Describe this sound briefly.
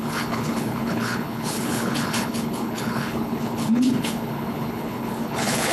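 Close-up eating sounds: a man chewing and smacking his lips over fish sticks, in scattered short bursts.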